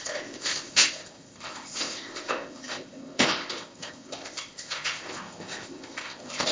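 Scattered sharp knocks and clicks, a second or more apart, of small objects being handled.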